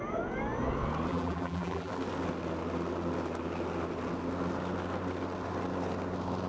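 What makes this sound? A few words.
lawn mower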